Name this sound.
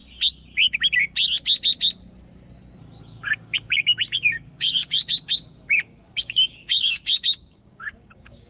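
bulbul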